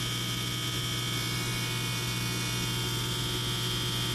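Steady low electrical hum with a faint high whine above it, unchanging throughout.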